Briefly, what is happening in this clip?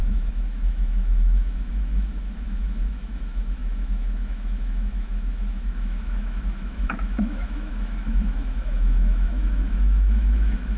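A 2007 Jeep Wrangler JK Unlimited's 3.8-litre V6 and drivetrain crawling through a creek, heard as a heavy, steady low rumble.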